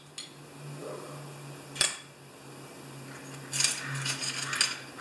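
Small steel screws clinking in a metal parts tray as a hand rummages through them: a sharp click about two seconds in and a run of clinks near the end.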